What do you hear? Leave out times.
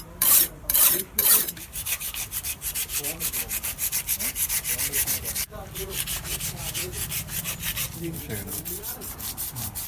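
Knife scraping the scales off a large fish.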